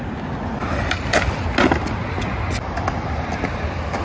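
Skateboard wheels rolling on a concrete sidewalk, a steady rumble, with three sharp clacks between about one and two seconds in, the last the loudest, as the skater approaches a ledge.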